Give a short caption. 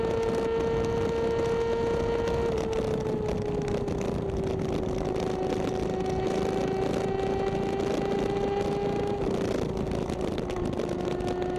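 Honda CBR600RR inline-four with a Two Brothers aftermarket exhaust running at a steady cruise. Its engine note holds near one pitch, dipping a few times, under constant wind rush on the microphone.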